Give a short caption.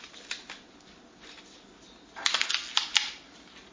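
Clear plastic blister packaging of a new toothbrush being handled and pried open: scattered clicks and crinkles.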